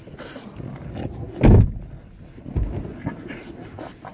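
A single heavy, dull thump about one and a half seconds in that dies away quickly, followed a second later by a fainter low thud.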